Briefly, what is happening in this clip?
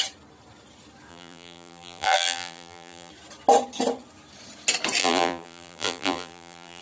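Perforated steel spoon scraping and clinking against a stainless steel kadai in a handful of short strokes, pushing a lump of ghee around the pan as it melts.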